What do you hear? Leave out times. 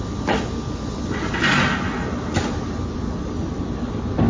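Arepas and cookware being handled: several light knocks and clicks.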